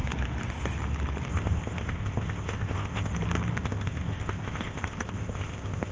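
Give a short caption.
Rain falling steadily, with many sharp ticks of separate drops landing, over a low rumble.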